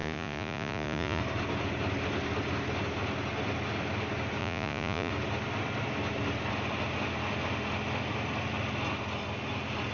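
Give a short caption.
John Deere 5310 tractor's three-cylinder diesel engine running steadily at about 1700 rpm, pulling a rotary tiller through the soil.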